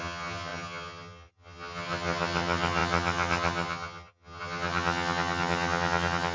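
An engine running with a fast, even knocking rhythm over a steady low hum. It comes in short stretches that fade in and out, dropping out briefly about one and a half seconds in and again about four seconds in.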